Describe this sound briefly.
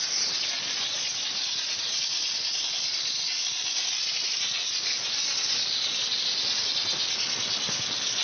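Steady, unbroken hiss of a high-pressure steam jet from a 20-bar steam car washer's spray gun, played along a car's body panels.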